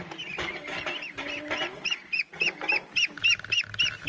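Month-old Moulard ducks calling in a rapid series of short, high-pitched notes that rise and fall, about three or four a second, louder over the last two seconds while one duck is caught and held.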